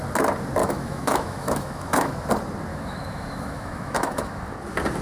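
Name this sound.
footsteps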